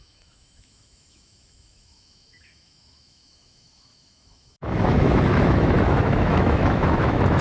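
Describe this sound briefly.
Evening insect chorus, a faint, steady high-pitched chirring.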